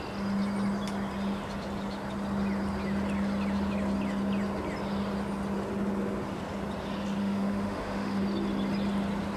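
Wind blowing through bare trees in a windstorm, a steady rushing noise, under a steady low hum that breaks off briefly now and then. A bird calls a quick run of short falling notes about two and a half seconds in.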